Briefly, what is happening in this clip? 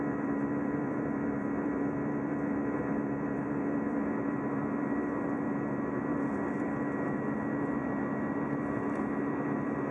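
Cabin noise of an Air France Airbus A320 climbing after take-off: the turbofan engines run with a steady drone, a constant low hum and a thin high tone.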